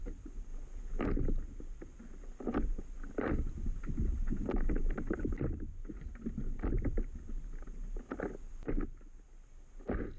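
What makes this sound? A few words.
water lapping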